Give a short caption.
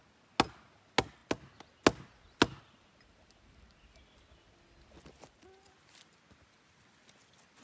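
Hatchet chopping a dead branch lying on the ground.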